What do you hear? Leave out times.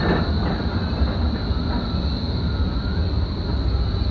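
Electric low-floor tram rolling into a stop and braking to a halt. Its wheels and running gear make a low rumble, with a steady high-pitched whine over it and a couple of light clicks.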